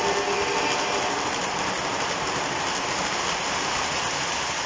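O scale model passenger train rolling past on three-rail track: a steady rushing of metal wheels on the rails. A faint locomotive motor whine fades out about half a second in.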